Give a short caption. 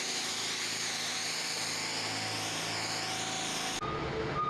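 Steady hiss of tack coat being sprayed from a hand wand.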